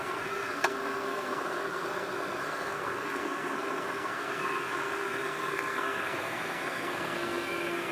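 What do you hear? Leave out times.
Upright vacuum cleaner with a clear dust canister running steadily over carpet, a steady whine over its rushing air.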